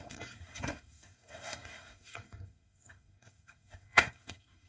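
Clear plastic stamp packaging handled on a craft desk: soft rustling of the plastic and a series of light clicks, with one sharper click a little past four seconds in.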